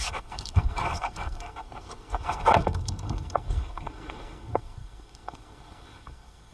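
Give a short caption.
A flathead catfish being landed and handled on a pontoon boat's deck.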